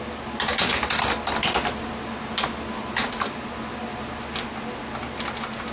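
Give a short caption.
Computer keyboard keystrokes.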